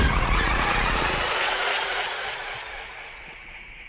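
Breakdown in a drum and bass track: the beat cuts out, leaving a noisy sustained sound with a thin steady high tone, fading away over about three seconds.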